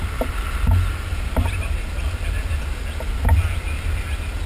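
Low buffeting rumble on the camera's microphone, with a few dull knocks, the loudest about a second in and another near three and a half seconds.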